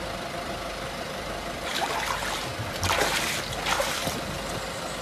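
Shallow water sloshing and splashing against a small boat's hull as it is eased onto a trailer's centre rollers, in three short splashes about two, three and four seconds in. Under it, the steady hum of the towing van's engine left idling.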